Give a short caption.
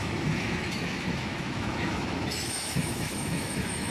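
Canadian Pacific freight train of tank cars rolling steadily past: wheels on rail clattering over the joints, with wheel squeal swelling and fading.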